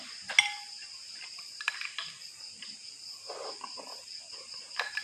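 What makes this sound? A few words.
spoon and bowl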